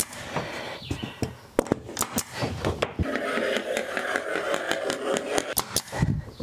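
Scattered sharp clicks and knocks of tools being handled against a beadboard ceiling as stud lines are marked with a level. There is a stretch of scraping in the middle.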